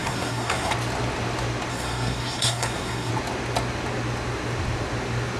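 A few light clicks and taps of a small metal pick and the cassette mechanism's metal and plastic parts being handled while a capstan belt is worked over a pulley, the sharpest about two and a half seconds in. A steady low hum underneath.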